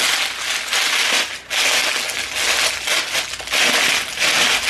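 Clear plastic garment bag crinkling and rustling in irregular bursts as clothing is pulled out of it.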